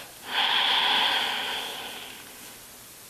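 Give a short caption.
A woman's audible breathing during a held stretch.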